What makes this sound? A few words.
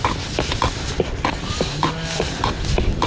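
porridge stirring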